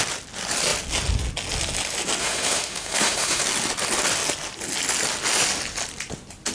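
Clear plastic packaging bag crinkling and rustling as a folded garment is pulled out of it, with a sharper crackle about two and a half seconds in.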